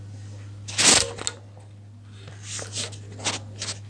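Rustling and handling noises over a steady low electrical hum: one loud swish about a second in, a sharp click just after, then a run of short scuffs near the end.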